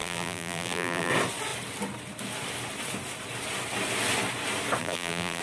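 A group of goats feeding at a trough, rustling and chewing leafy forage, with a short louder cry that falls in pitch about a second in.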